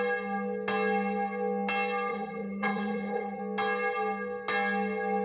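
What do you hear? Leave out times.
Swinging church bell from 1658, tuned to G#3, rung by its clapper in full peal.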